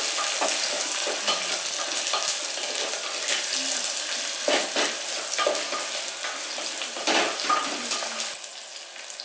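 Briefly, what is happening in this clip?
Sliced onions and green chillies sizzling in hot oil in an aluminium pressure cooker, with a wooden spatula scraping and knocking against the pot as they are stirred.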